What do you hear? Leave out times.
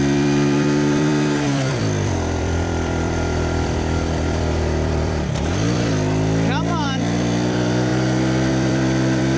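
Small step-through motorbike's single-cylinder engine pulling uphill, its revs dropping sharply several times.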